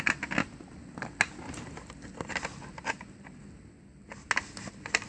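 Small hard-plastic toy parts clicking and tapping as a Barbie toy refrigerator's juice pitcher is fumbled into place and snapped on by its prong. The taps come irregularly, a dozen or so scattered over the few seconds, over a faint steady low hum.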